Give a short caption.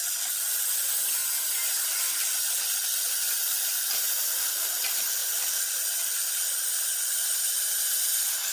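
Handheld fiber laser welder running a weld around a metal tube on a metal plate.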